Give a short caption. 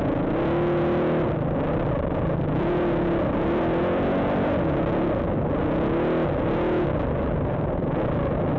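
Dirt bike engine, very loud, revving up and down constantly as the throttle is worked over a rough single-track trail.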